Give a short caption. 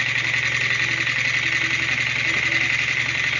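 Homemade Stirling engine running steadily, its flywheel spinning fast, with a rapid, even mechanical ticking and a steady hiss.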